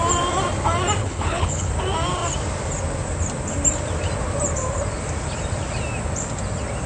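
Backyard chickens clucking softly in the first couple of seconds, with scattered high chirps of small birds over a steady low rumble of outdoor noise.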